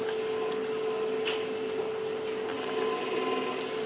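Room tone: a steady machine hum at one even pitch, with faint voices in the background.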